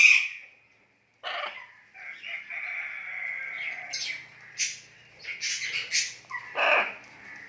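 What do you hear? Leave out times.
Parrot calls: a run of short chirps.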